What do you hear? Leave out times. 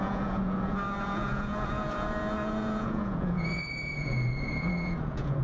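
Peugeot 106 rally car engine, heard from inside the cabin, pulling hard. Its pitch climbs steadily and drops back at each quick upshift.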